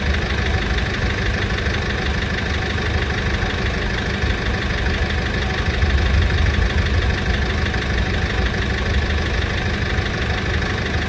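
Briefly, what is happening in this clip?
Low steady rumble of car engines idling, with a faint steady high tone running alongside.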